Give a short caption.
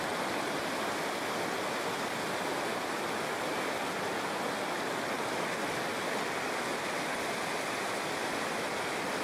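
Whitewater rapids and low cascades of a river in high flow, rushing steadily.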